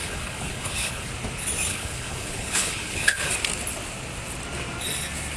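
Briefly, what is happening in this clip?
1997 ThyssenKrupp inclined moving walkway running, its pallets and drive giving a steady rumble.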